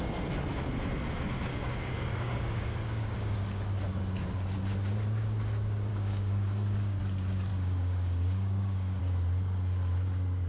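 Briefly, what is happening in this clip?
Side-by-side UTV engine running at high revs.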